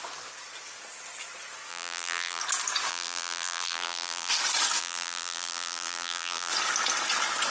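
Battered walleye wings deep-frying in hot oil: a steady sizzle with small crackles, louder from about two seconds in.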